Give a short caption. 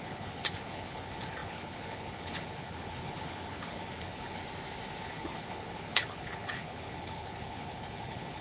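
About six sharp metallic clicks as the alternator and its mounting bracket are handled and fitted during a fan belt change.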